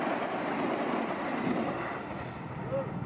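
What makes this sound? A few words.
passenger train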